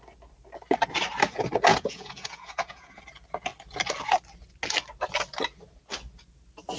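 A 2019-20 Clearly Donruss basketball card box being opened by hand: irregular scraping, clicks and rustles of cardboard and packs, with one sharper snap about two seconds in.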